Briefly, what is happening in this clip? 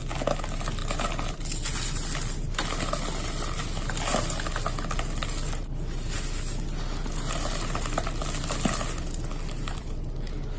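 Hands crushing and crumbling a dried, crunchy slab of dyed powder: irregular crunches and crackles as pieces break apart and powder falls onto a wire rack.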